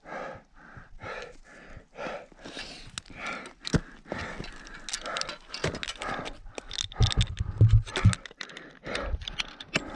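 A mountaineer panting hard and fast from climbing exertion at high altitude, roughly two breaths a second. Sharp clicks and knocks of climbing gear come through the breathing, with a short run of dull low thumps about seven and a half seconds in.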